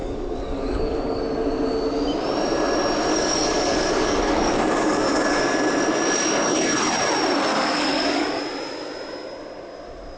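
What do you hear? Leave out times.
Twin 120 mm Schubeler electric ducted fans of a large RC Airbus A350 model throttling up for takeoff.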